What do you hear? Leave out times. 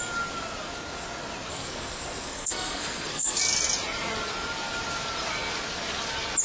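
Birds chirping over a steady hiss of background ambience.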